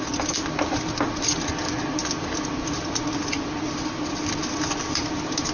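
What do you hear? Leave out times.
Thin origami paper rustling and crinkling faintly as fingers pinch and shape a folded paper frog, with scattered small crisp ticks and soft patches of rustle.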